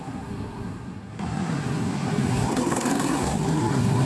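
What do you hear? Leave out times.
Cars in a street cruise driving past, engines revving and accelerating with rising pitch several times over steady traffic noise.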